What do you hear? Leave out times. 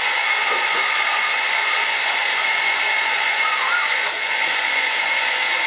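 Warco Super Mini Lathe running steadily, its brushless motor and spindle giving an even high-pitched whine, while the tool takes a light cut on a short aluminium bar held in the three-jaw chuck.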